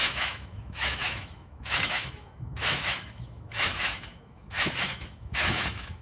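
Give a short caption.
A trampoline being jumped on.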